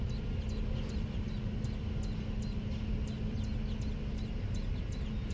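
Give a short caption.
American robin nestlings begging.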